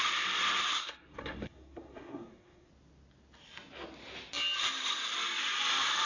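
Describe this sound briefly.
Bosch cordless circular saw crosscutting a strip of melamine-faced plywood in three short cuts.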